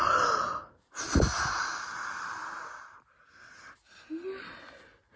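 A person blowing out birthday candles: a short puff, then a longer blow that starts with a thump of breath on the microphone and fades out.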